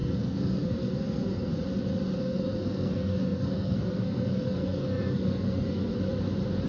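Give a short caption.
Steady low hum and rumble with a few held tones, like an engine or machine running without change.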